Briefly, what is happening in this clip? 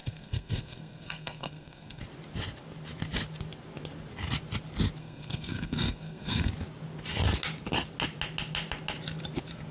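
Plastic spatula scraping and crushing pressed blush powder in its compact: a run of dry, scratchy scrapes and small taps.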